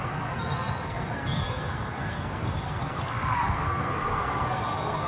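Volleyball tournament hall din: a steady wash of voices with scattered sharp smacks of volleyballs being hit and bouncing, echoing in the large hall. A few brief high tones cut through.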